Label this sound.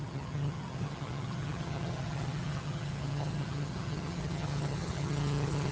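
engine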